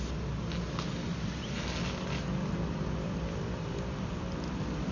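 Steady low rumble throughout, with a sharp click near the end as a disposable lighter is flicked to light paper under charcoal in a clay stove.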